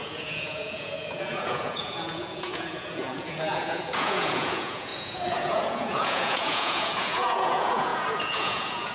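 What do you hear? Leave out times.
Badminton rackets striking the shuttlecock during a doubles rally: short, sharp hits that echo in a large hall, with people's voices going on in the background.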